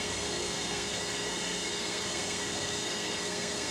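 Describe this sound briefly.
Steady drone of running industrial machinery: an even roar that holds the same level throughout, with a few steady hum tones over it.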